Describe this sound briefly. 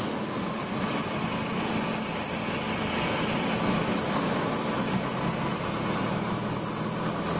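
Cessna 172's four-cylinder piston engine and propeller running steadily at low power in the cockpit during the landing rollout.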